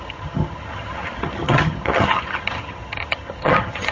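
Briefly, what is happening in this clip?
Interior door of a travel trailer being opened by its round metal knob.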